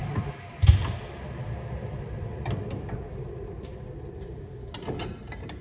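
Pertici Univer 330 double mitre saw running down, its steady hum fading away, with one heavy clunk about a second in and scattered light clicks and knocks near the end.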